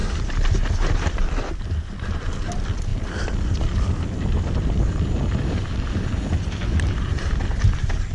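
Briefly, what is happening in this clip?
Mountain bike riding fast down a rocky dirt trail: wind buffeting the camera microphone over tyres rolling on dirt, with frequent knocks and rattles from the bike over rocks and roots.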